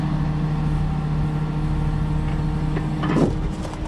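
Truck-mounted auto crane's motor running steadily while lifting the tractor's wheel and axle assembly, with a brief clank of metal about three seconds in.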